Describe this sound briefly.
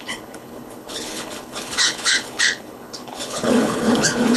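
Mouth sounds of a child eating Jollibee fried chicken and spaghetti: scattered wet smacks and clicks of chewing and slurping.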